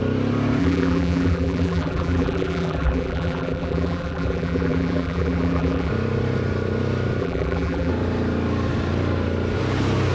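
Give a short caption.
ATV engine running under way, heard from the rider's seat.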